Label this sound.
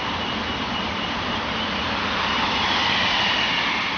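traffic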